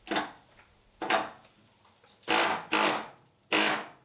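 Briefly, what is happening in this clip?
Cheap impact wrench on a rusted bolt: a series of short trigger bursts.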